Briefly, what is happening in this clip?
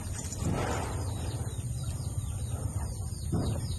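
Caged budgerigars chirping and chattering softly in quick, faint notes over a steady low hum.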